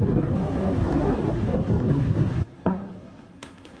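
Wind buffeting the microphone in the open air: a loud rumbling rush for about two and a half seconds that cuts off suddenly. After it comes a much quieter room with a light knock and a couple of faint clicks.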